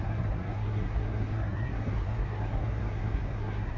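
A semi-truck's diesel engine and tyre noise heard from inside the cab while it cruises through a highway tunnel: a steady drone with a strong low hum.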